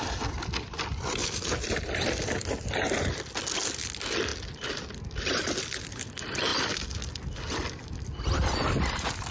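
Electric RC buggy tearing over loose gravel: the tyres crunch and spray stones in repeated surges as it accelerates and turns.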